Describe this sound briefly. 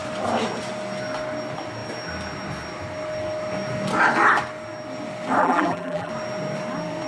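Vacuum cleaner running steadily with a constant motor whine.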